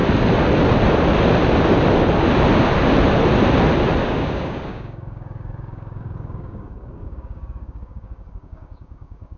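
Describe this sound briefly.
Motorbike riding along a road.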